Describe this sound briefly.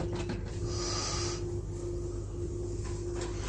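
Light handling sounds as slices of bread are carried to and put into a two-slice electric toaster.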